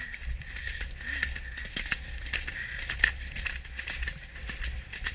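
Horse moving at speed along a muddy track, heard from the saddle: irregular hoofbeats and knocks over a steady low rumble of rushing air on the microphone.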